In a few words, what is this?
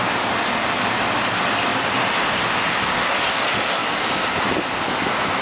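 excavator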